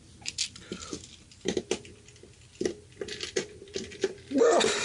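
Small tool-on-plastic clicks and taps as a tiny screwdriver works at the screws of an electric pepper grinder's plastic housing, several light ticks a second or so apart. Near the end comes a louder, rougher scuffing noise of about half a second.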